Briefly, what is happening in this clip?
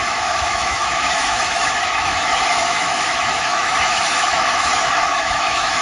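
Steam hissing steadily from a standing steam locomotive, LNER A4 Pacific 60007 Sir Nigel Gresley, with no change in level.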